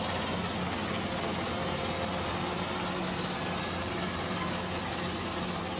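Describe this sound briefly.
Kubota DC-105X combine harvester's diesel engine running steadily under load as the machine cuts and threshes rice, a loud constant drone with a steady hum, dipping briefly a few times.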